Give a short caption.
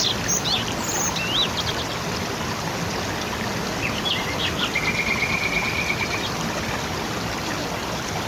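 A waterfall rushing steadily, with several birds calling over it.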